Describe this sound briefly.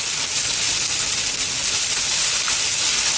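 Torrential rain hitting a car's roof and windshield, heard from inside the moving car as a dense, steady hiss over a low hum from the car.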